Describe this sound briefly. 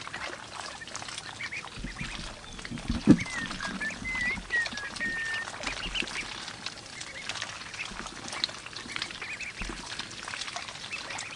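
White ducklings dabbling in shallow water at the edge of a grassy bank: many small irregular splashes and bill clicks.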